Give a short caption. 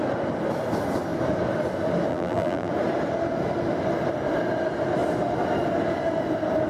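New Jersey Transit train moving along a station platform.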